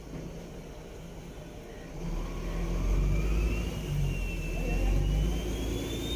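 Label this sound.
boat engine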